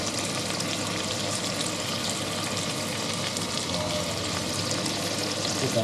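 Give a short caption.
Meat frying in a hot pan: a steady sizzle as the chilli dish cooks through.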